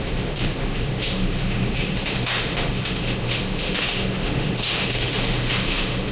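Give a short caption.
Foil trading-card booster pack wrappers being torn open and crinkled in irregular bursts.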